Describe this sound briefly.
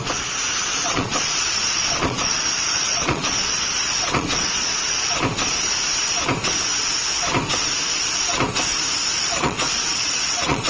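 Punch press running a progressive die with an in-die tapping unit, cycling continuously.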